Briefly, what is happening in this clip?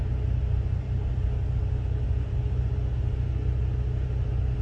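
Norfolk Southern freight train going by: a steady, loud low rumble with a low droning tone.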